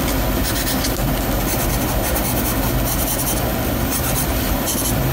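Wood-cased graphite pencil scratching on sketchbook paper in a run of short, faint strokes.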